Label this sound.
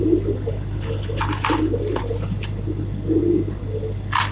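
spice handling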